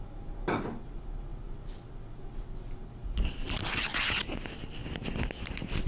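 Small objects being handled: a single click under a second in, then a busy run of rustling and clicking from a little past halfway.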